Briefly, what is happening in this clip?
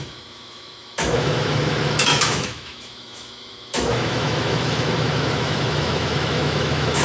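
Two-post car lift's electric hydraulic pump motor running in four bursts.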